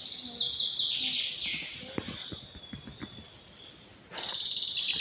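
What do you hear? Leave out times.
Wild songbirds singing.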